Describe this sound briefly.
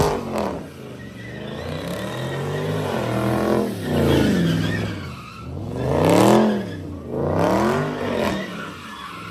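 A car doing donuts: its engine revs up and falls back again and again, about a dozen times, while the rear tyres skid and squeal on the asphalt.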